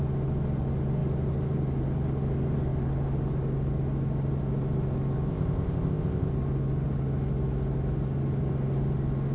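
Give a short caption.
Helicopter running steadily in flight: a loud, unchanging drone built on a deep steady hum with higher overtones over a rushing noise.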